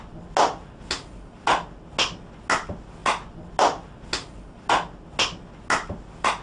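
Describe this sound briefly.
Hand clapping.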